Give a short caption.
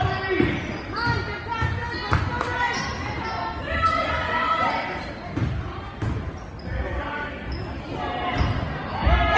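Basketball game in a gymnasium: a ball bouncing on the hardwood court under a steady hubbub of indistinct spectator and player voices.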